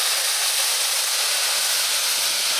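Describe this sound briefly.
Boeing 757-200 freighter's twin jet engines running loud: a steady roar with a high whine that drifts slowly down in pitch.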